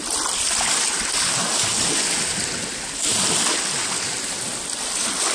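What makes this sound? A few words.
lake waves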